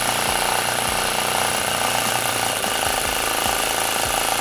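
Model flame licker (vacuum) engine running fast on a candle flame, a steady, rapid mechanical beat from its piston and inlet valve.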